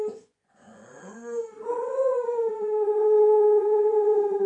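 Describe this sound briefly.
Bull terrier howling.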